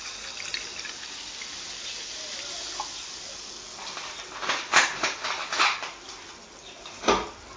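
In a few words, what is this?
soda pouring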